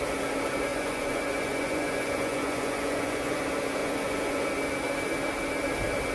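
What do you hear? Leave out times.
Steady mechanical drone of running machinery.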